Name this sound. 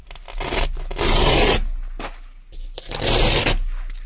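velcro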